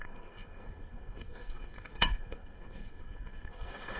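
Metal fork clinking against a ceramic bowl: scattered small clicks and one sharp, ringing clink about halfway through.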